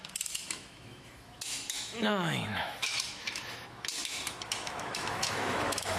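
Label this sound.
torque wrench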